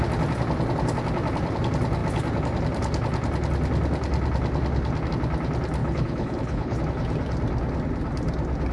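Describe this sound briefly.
Electrolux LM13Q top-load washing machine with its basket spinning, a steady mechanical run.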